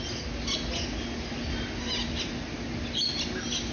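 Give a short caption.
Parrots calling.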